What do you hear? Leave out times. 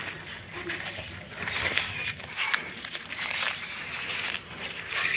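A tortoise biting and tearing fresh green leaves, with faint, irregular crunching and crinkling at uneven intervals.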